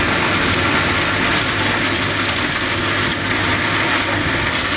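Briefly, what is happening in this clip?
Tractor engine running under load while it drives a trailed multi-rotor rotary mower whose blades chop through rough grass and saplings.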